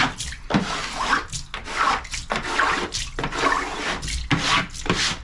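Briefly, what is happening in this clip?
Hand squeegee dragged in quick, uneven strokes across a wet varnished wooden floor, its blade rubbing on the boards and sweeping the water along.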